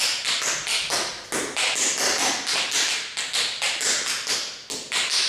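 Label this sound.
football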